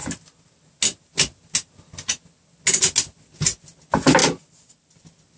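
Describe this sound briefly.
Handling noise of a RepRap Prusa Mendel frame being adjusted: a wrench, nuts and threaded steel rods clicking and knocking.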